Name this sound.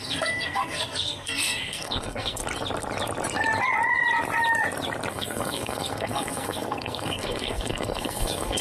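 cooking pot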